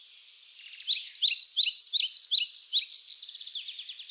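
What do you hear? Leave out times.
Birdsong: small birds singing quick series of high chirps, with a fast buzzy trill in between.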